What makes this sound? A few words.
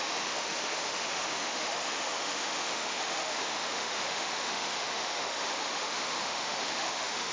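stream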